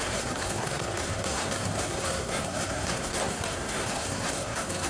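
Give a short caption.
City street ambience: a steady hum of traffic with irregular sharp clicks and taps.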